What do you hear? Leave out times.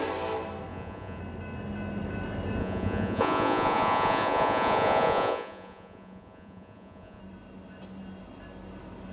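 A diesel freight locomotive's multi-chime air horn sounds five blasts.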